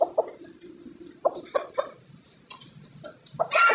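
Rooster giving two runs of short clucks, then starting a crow about three and a half seconds in.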